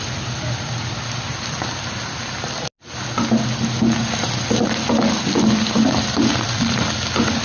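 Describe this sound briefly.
Zucchini and mushrooms sizzling in butter in a nonstick frying pan.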